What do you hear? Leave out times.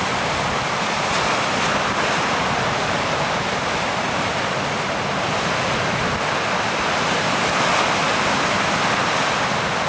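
Sea surf breaking and washing over a rocky shore: a steady, even rush of white water.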